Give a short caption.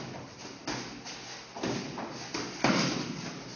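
Sparring blows landing: gloved punches and kicks striking gloves and bodies, a string of irregular thuds.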